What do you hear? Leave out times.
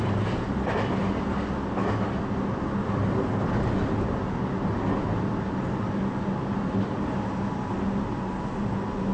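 Onboard running sound of a JR West 321 series electric train with a Toshiba IGBT inverter: steady rumble of wheels on rail, with scattered clacks over rail joints.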